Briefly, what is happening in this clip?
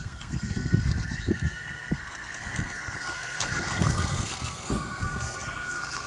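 Electric RC buggy, a Kyosho Sandmaster, driving with its motor whining, the pitch rising and falling several times as it speeds up and slows.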